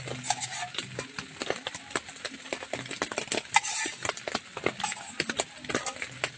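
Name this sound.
spoon on pot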